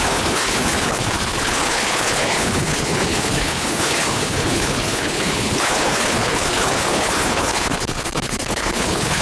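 Extremely loud, harsh, distorted noise that fills the whole range from deep rumble to hiss, going on without a break and swelling slightly about seven and a half seconds in.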